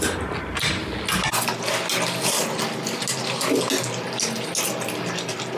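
Eating sounds at a table: noodles being slurped and a drink sipped, with many short clicks of forks and spoons against plates.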